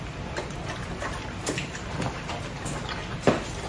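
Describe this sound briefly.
Puppies eating dampened dry kibble from a metal bowl: irregular small crunches and clicks of food and bowl.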